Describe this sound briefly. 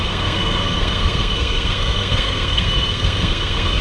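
2008 Yamaha Roadliner's air-cooled V-twin running steadily at cruising speed, mixed with tyre noise from the steel-grated bridge deck and wind rush.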